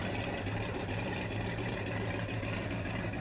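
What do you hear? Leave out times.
A car engine idling steadily with a low, even hum.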